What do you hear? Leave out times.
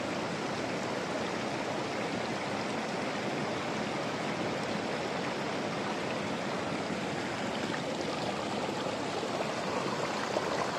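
Steady, even rushing background noise with no distinct events, like room hiss.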